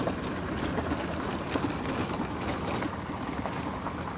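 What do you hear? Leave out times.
Golf cart driving along a gravel road, its tyres crunching and clicking over the stones, with steady wind noise on the microphone.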